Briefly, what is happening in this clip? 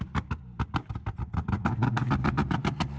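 Holden VX Commodore engine revved in several quick blips.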